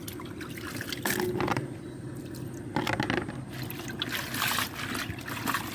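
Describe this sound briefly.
Water splashing and sloshing in a basin in irregular spurts as kangkong (water spinach) leaves are swished by hand to wash them.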